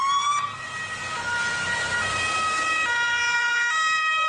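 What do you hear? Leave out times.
Two fire engines passing with sirens sounding.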